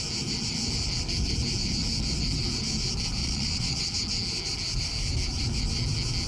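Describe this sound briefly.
Cicadas shrilling.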